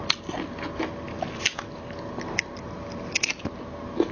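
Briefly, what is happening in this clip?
Close-miked chewing and crunching of prawns, with many small sharp clicks and crackles of shell and flesh being bitten and handled. A few louder crunches stand out.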